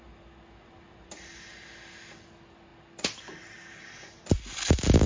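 Inverter MIG welder laying a short weld on a steel gearbox crossmember. There is a brief hiss about a second in and a sharp click near the middle, then about a second of loud crackling arc near the end, over a steady low hum.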